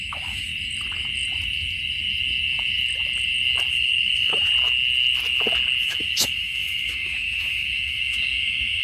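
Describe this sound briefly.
Steady high-pitched chorus of crickets and other night insects, with scattered soft rustles of footsteps and brushing through grass and undergrowth.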